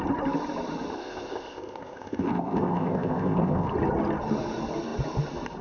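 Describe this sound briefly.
Scuba diver breathing through a regulator underwater: a short hiss on each inhale.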